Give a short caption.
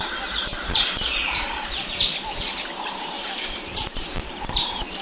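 A dawn chorus of many wild birds calling over one another.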